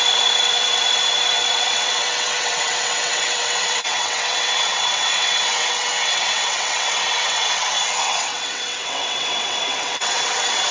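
Revlon One-Step hair dryer and volumizer brush running, a steady rush of air with a faint steady whine, dipping briefly about eight seconds in.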